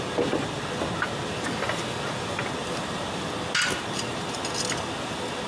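Metal pieces being handled: a few light clinks and knocks, then one sharp, loud metallic clank a little over three and a half seconds in.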